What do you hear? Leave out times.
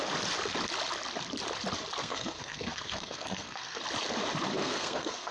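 Shallow water splashing and sloshing as two American Staffordshire terriers wade and scramble about and tug at a floating log. The splashing comes in a steady run of small splashes.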